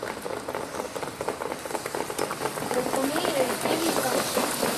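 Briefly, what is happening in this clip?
Hoofbeats of trotting harness horses on a sand track, growing louder as the horses come closer, with voices in the background.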